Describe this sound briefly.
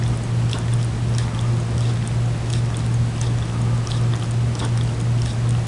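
A greyhound licking dog ice cream out of a small cup.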